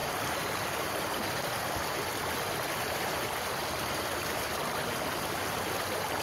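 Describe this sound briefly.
Shallow stream steadily rushing and splashing over rocks below a concrete culvert.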